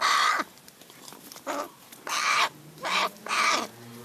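Pet crow calling, about five short harsh caws spaced through a few seconds, the first the loudest.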